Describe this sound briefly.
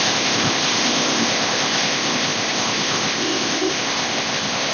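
Water pouring over a small concrete weir, a steady, even rush.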